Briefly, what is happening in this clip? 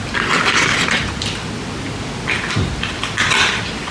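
Eating sounds: a few short bursts of crackly clicks.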